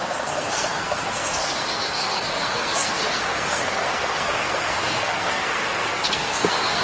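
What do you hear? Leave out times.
Swamp morning ambience: small birds calling over a steady hiss.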